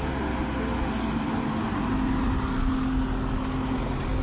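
A car driving past on the road, its engine and tyres heard as a steady rumble.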